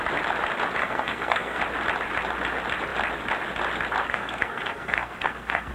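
An audience applauding in welcome: a steady, dense round of many hands clapping.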